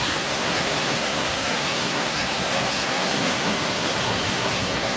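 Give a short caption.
Rain-swollen waterfall pouring over rock into a ravine: a steady, loud rush of falling water.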